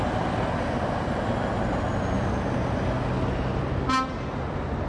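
Volvo FH tractor unit with a curtainside trailer driving slowly past, its diesel engine running steadily. A single short horn toot about four seconds in.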